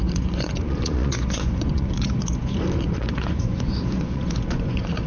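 Close-miked mouth sounds of a person chewing pasta: soft, wet, irregular little clicks and smacks.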